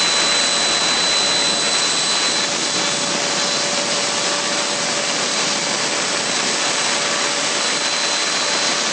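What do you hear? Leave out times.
GR180 model turbojet engine running on diesel fuel.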